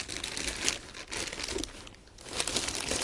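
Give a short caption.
Clear plastic bag crinkling and rustling as a boxed toy is pulled out of it.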